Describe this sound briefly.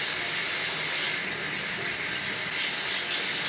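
Steady hissing jet of water from a hose nozzle spraying the removed stainless-steel drum of a top-loading washing machine, with water splashing off the drum and tiled wall.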